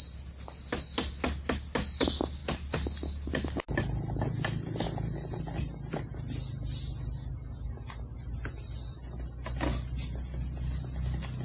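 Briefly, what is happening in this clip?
Steady high-pitched chorus of insects chirring.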